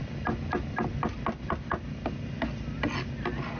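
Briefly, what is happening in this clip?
A cleaver chopping braised pork skin on a plastic cutting board.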